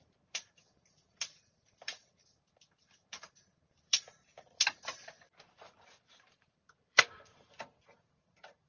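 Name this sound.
staple gun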